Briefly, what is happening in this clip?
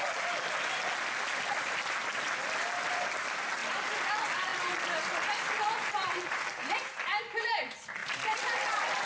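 Theatre audience applauding steadily and loudly during a curtain call.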